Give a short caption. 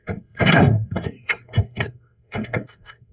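Metal pin and retaining clip of a trailer's sway bar being pushed back into its bracket. It makes a run of small metal clicks and clinks.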